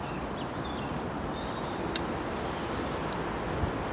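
Steady low outdoor background noise with faint bird calls, and a single sharp click about two seconds in.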